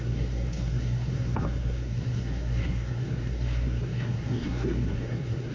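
Pork belly and squid sizzling on a hot tabletop grill plate, a soft steady hiss over a constant low hum, with a single sharp click a little under one and a half seconds in.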